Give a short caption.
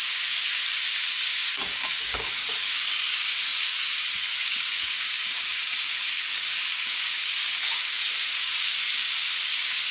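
Thick cobia fillets sizzling steadily in a hot pan at high temperature.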